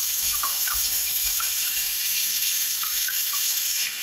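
Kitchen faucet running into a large stainless steel stockpot: a steady hiss of water filling the pot.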